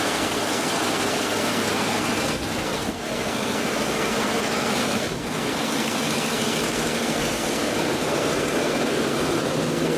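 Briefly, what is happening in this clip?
Kamper diesel engine of a vintage 60 kVA generator set running steadily and a little rough.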